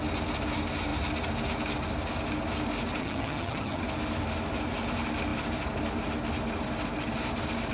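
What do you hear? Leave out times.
Steady rumbling of a gas burner heating a closed aluminium pressure cooker while it builds up steam pressure, its whistle weight still seated.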